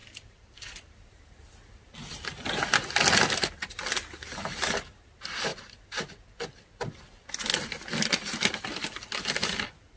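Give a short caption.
Clear plastic bag crinkling and rustling as bundles of incense sticks are slid into it and the filled bag is pressed flat.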